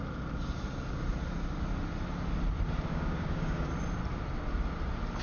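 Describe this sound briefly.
NSB Class 69 electric multiple unit running along a station platform.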